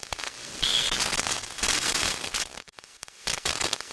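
Radio static from an Airspy HF+ software-defined receiver in AM mode as it is tuned across the bands: a dense hiss with sharp crackles, the static crashes of lightning. A brief high whistle comes about a second in, and the noise dips for a moment near three seconds, then the hiss returns.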